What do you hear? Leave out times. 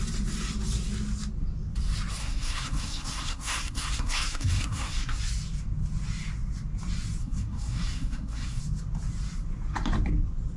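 Paintbrush bristles brushing a wood finish onto bare wooden stair treads.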